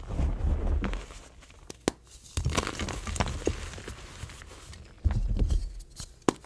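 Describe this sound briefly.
Hands crushing and squeezing blocks of gym chalk into loose chalk powder: irregular soft crunching and crumbling, with a few sharp snaps as pieces break.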